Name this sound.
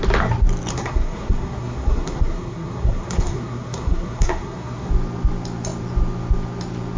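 computer mouse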